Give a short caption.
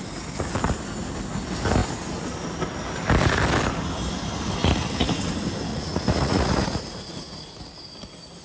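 BNSF double-stack intermodal freight train passing close by, its steel wheels clattering and rumbling over the rails. A thin, high-pitched wheel squeal runs through most of it as the wheel flanges grind on the curving track.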